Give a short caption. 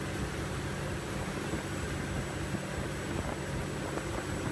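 High-speed ferry's engines running steadily at cruising speed as a low, constant drone, over the rush of water past the hull.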